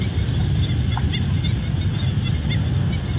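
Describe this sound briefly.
Marsh at dusk.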